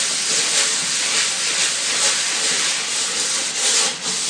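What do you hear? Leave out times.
Cloth rubbing back and forth over an oiled wooden chopping board, buffing off the excess oil.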